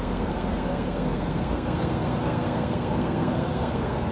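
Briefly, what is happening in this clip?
City bus running along the road, heard from on board: a steady engine drone with road and tyre noise.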